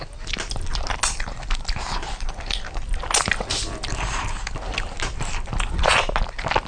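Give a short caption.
Close-miked eating of fufu, mackerel and okra soup: steady wet chewing and crunching with lip smacks, broken by scattered sharp clicks, the loudest four of them spread through the stretch.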